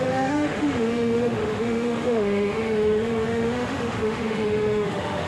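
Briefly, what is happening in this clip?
A woman's voice chanting dzikir in long, drawn-out notes through a microphone and loudspeaker.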